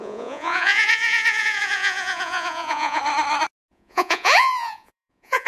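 Domestic cats calling: one long yowl with a quick wavering in its pitch, rising and then slowly falling for nearly four seconds, then a sharply rising meow and a short call near the end.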